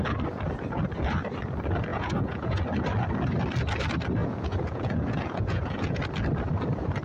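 MEMU electric passenger train running along the line: a dense rumble and rattle of wheels on the rails, full of irregular clicks, with wind buffeting the microphone.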